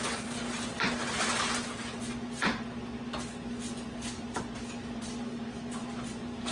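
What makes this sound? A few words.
knife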